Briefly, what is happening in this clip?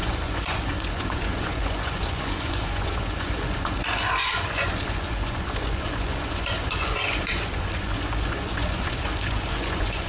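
Pan of quince halves simmering on low heat in cherry syrup with a faint steady bubbling, while a metal spoon clinks against the pan a few times as cherries and syrup are spooned into the quinces.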